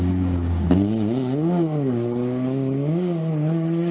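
Peugeot 106 rally car's engine pulling away hard under full throttle, with one sharp crack about a second in. Its revs climb and drop through two upshifts, then rise steadily as the car draws away.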